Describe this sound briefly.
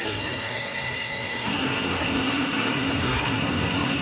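Creality CR-10S 3D printer running a print.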